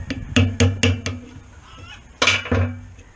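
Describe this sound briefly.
Steel hammer striking a metal bearing housing to drive out the old bearing: a quick run of about eight sharp metallic blows, each ringing briefly.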